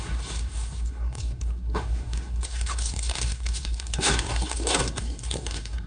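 Foil wrapper of a Topps Chrome basketball card pack being torn open and crinkled by hand, with irregular crackling and rustling as the cards are pulled out.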